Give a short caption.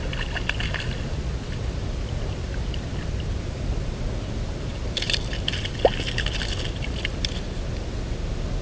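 Water sloshing and splashing close to the microphone over a low steady rumble.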